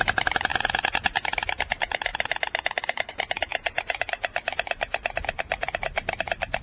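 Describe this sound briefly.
White storks clattering their bills.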